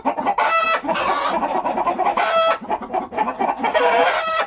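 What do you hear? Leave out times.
A flock of chickens clucking, with many short calls overlapping one another and hardly a break.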